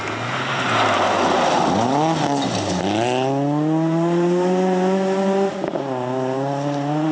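Vauxhall GSi rally car passing at speed on gravel. Its revs drop twice as it comes through, with gravel noise under the tyres, then climb steadily as it accelerates away, with a gear change about five and a half seconds in.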